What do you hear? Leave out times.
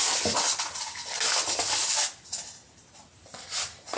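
Pages of a hardcover picture book being opened and turned.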